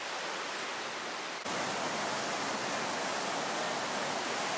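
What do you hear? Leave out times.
Ocean surf washing over and around beach boulders, a steady rush of foaming water.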